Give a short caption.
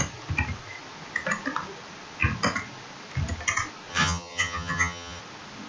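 Keystrokes on a computer keyboard, typed in short irregular bursts with brief pauses between them.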